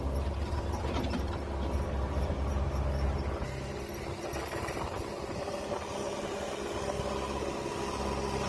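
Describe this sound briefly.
Diesel engines of a JCB 3DX backhoe loader and a Swaraj 744 FE tractor running, the note shifting as the backhoe digs and loads soil.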